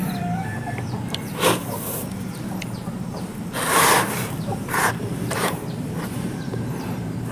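Raw rice grains rustling as hands stir and pick through them on a woven bamboo tray, in several short bursts, the loudest about four seconds in. Faint animal calls are heard near the start.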